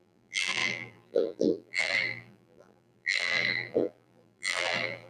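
A woman breathing hard with exertion while working in a plank: about five sharp, hissing breaths in and out, one every second or so, with short gaps of quiet between them.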